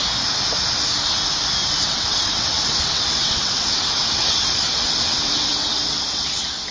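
Steady high-pitched drone of singing insects, fading out near the end.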